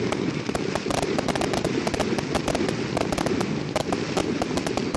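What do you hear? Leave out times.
Aerial fireworks going off in a dense, continuous barrage of bangs and crackling.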